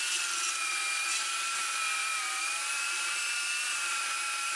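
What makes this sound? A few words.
chainsaw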